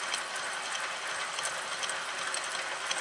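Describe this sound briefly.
Milling machine running steadily as its helical end mill cuts a cam lobe into a metal disc, with the dividing head geared to the table lead screw turning the work. The machine's geared drive gives a steady mechanical whir, with a few sharp ticks scattered through.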